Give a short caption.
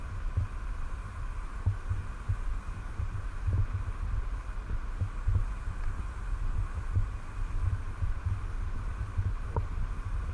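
Low, irregular thumps and rumble on a handheld action camera's microphone as it is carried along at walking pace, over a faint steady hiss.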